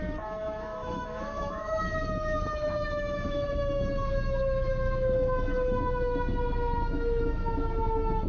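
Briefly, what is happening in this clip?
Passing fire trucks' siren wailing: it winds up.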